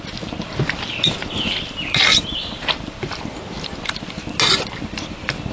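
Metal fork clinking and scraping against a copper saucepan as it mixes chunks of fish and herbs, with a handful of sharp clinks spread out, the loudest a little over two seconds in.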